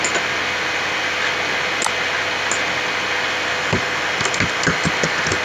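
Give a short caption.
Scattered clicks of a computer mouse and keyboard over a steady hiss.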